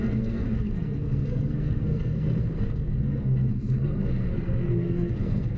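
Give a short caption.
Ford Puma rally car's engine driven hard, heard from inside the cabin. Its pitch climbs and drops again and again with the throttle and gear changes. Scattered short clicks and knocks come through the car body.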